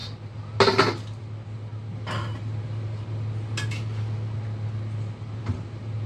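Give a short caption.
Metal cookware and utensils clattering and clanking.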